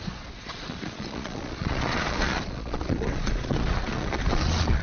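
Skis scraping and hissing over snow during a descent, with short rasping strokes on the turns, and wind buffeting the microphone.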